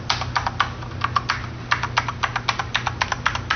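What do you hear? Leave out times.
Royal Kludge RK96 mechanical keyboard with brown switches and built-in dampener foam being typed on, with a dampened sound. It starts as fast two-handed typing.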